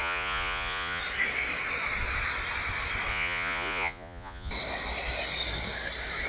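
Aerosol spray can of Raptor bed liner hissing as it sprays a coat onto a truck. The hiss drops out for about half a second a little after halfway, then carries on.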